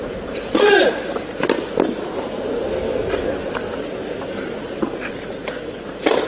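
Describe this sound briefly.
A grass-court tennis rally.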